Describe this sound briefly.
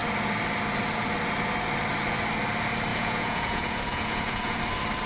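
Detroit Diesel Series 60 inline-six diesel on an engine dyno. It runs at part throttle.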